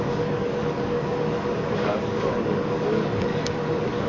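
Palm Jumeirah Monorail car running along its guideway, heard from inside the front cabin: steady running noise with a steady hum. A single short tick sounds about three and a half seconds in.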